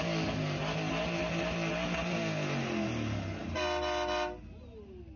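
Old red truck's engine revved hard, held high for about three seconds, then dropping off. A horn blasts briefly about three and a half seconds in, followed by a falling pitch as the revs die away.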